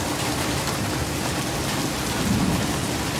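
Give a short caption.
Heavy rain pouring down steadily.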